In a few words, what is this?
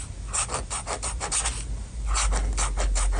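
fountain pen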